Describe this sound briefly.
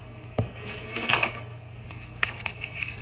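Tarot cards being shuffled by hand and dealt onto a tabletop: scattered light clicks and card taps.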